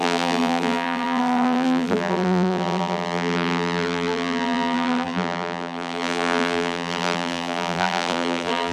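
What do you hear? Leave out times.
Škoda Fabia R2 rally car's engine at full throttle on a tarmac stage, rising in pitch through each gear and dropping sharply at every upshift, over several passes.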